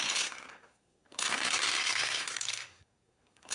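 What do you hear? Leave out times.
3D-printed plastic dinosaur pieces toppling off a rocking balance base and clattering onto a glass tabletop, over and over.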